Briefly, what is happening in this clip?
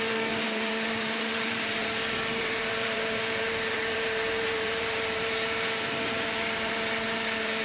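Hydraulic cardboard baler's power unit, an electric motor driving the hydraulic pump, running with a steady hum at one constant pitch.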